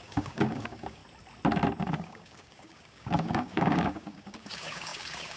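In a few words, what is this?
water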